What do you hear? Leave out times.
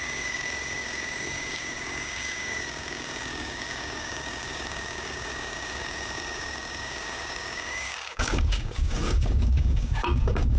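Milwaukee FUEL cordless reciprocating saw cutting through a lightweight concrete block, its motor giving a steady high whine.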